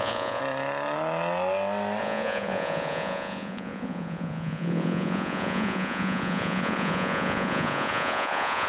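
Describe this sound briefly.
Rally car engines revving hard and dropping back over and over, with tyres squealing as the cars slide and spin on tarmac.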